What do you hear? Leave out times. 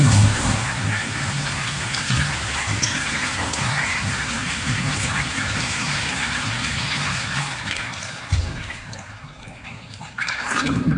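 American Standard Trimbrook urinal flushing.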